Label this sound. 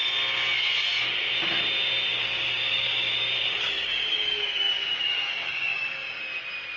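table saw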